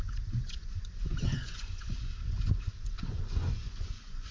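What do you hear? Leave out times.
Seawater splashing and lapping against an outrigger fishing boat's hull as a wet net is hauled up over the side, water streaming off the mesh. Wind buffets the microphone with a heavy rumble.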